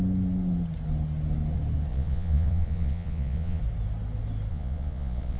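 Exhaust of a Chevy Silverado's 2.7 L turbocharged four-cylinder, running through a Cherry Bomb muffler with the resonator and flapper valve removed, heard through open front windows while driving. The engine note drops abruptly about half a second in, then settles into a deeper rumble mixed with road and wind noise.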